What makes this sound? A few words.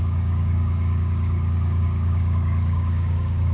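engine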